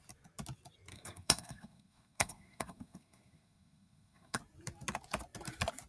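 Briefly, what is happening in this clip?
Typing on a computer keyboard: quick runs of light key clicks.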